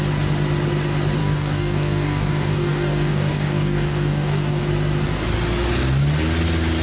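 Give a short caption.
MV Agusta Brutale 1090RR's inline-four engine running on a chassis dyno with the exhaust dB killer fitted, held at steady engine speeds.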